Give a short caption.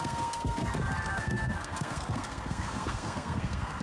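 A horse's hooves cantering on a sand arena surface.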